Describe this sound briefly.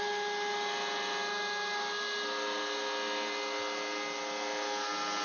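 CNC router spindle running with a steady high whine while a pointed V-bit carves a star outline into a wooden cabinet door.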